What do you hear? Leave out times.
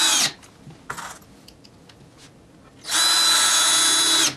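Cordless drill with a pilot bit drilling pilot holes into rough lumber, running at a steady speed in five runs.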